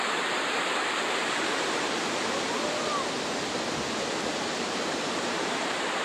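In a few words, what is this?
river rapids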